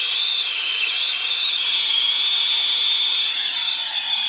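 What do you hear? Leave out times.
Brazing torch flame hissing steadily as it heats a copper refrigerant line joint.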